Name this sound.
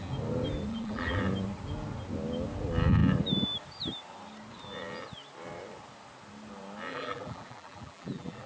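grazing animal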